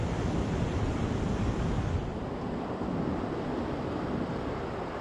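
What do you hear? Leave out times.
Rough sea surf breaking and washing over rocks in a steady rush.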